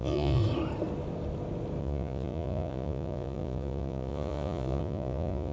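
One short, loud slurp of instant cup noodles being sucked in off a fork, just under half a second in, followed by a steady low background hum.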